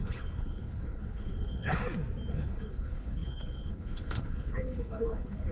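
Railway ticket vending machine returning the IC card and issuing the ticket: short high beeps repeating every second or so, a few sharp clicks, and one louder clatter about one and a half seconds in, over a steady low hum of station background noise.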